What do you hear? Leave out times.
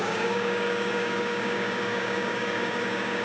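Enco metal lathe with a geared headstock running in reverse at its top spindle speed of 1150 rpm.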